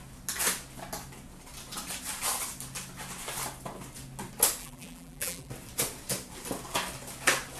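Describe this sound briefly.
Foil hockey card pack wrappers crinkling and rustling in the hands, with irregular sharp crackles as packs are pulled from the box and torn open.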